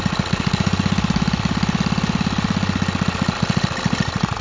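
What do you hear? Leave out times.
A Briggs & Stratton single-cylinder engine from a Bolens tractor running on a bench on a test tank, a little unevenly with a couple of brief dips in its beat. The owner thinks the idle needs turning up, since no throttle is hooked up.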